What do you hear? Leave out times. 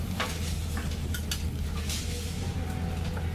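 Volvo EC210B excavator's diesel engine running steadily under hydraulic load as the bucket empties dirt and rubble into a dump truck bed. Debris clatters in.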